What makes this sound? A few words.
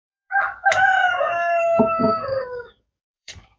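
rooster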